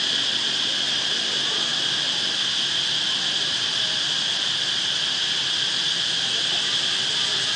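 A deafening chorus of many cicadas in the trees: one steady, shrill drone centred high in pitch, with no break or rise and fall, loud enough to pass for microphone feedback.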